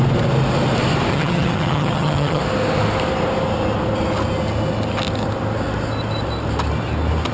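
Tricopter's electric motors and propellers running on the ground: a steady whir with the rush of prop wash over the onboard camera's microphone, slowly getting quieter, with a couple of light clicks in the second half.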